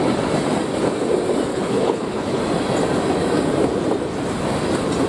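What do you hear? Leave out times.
Freight train cars rolling past, a steady, continuous noise of steel wheels on rail.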